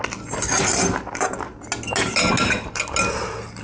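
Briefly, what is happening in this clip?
Close-up eating sounds: chewing and crunching on pan-fried chicken, with a spoon clinking and scraping against a glass bowl of noodle soup. The sound is a dense run of sharp clicks and crackles.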